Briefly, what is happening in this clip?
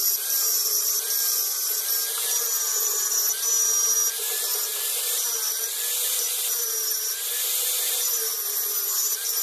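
A power tool's motor running under load with a harsh rasping. Its whine wavers up and down in pitch as the load changes.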